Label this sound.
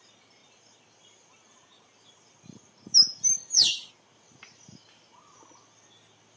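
squirrel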